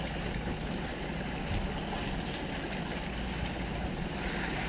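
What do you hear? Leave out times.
Steady drone of a bangka fishing boat's engine, mixed with wind on the microphone and the wash of water around the hull.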